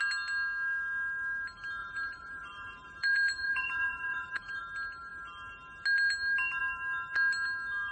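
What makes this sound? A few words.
wind chime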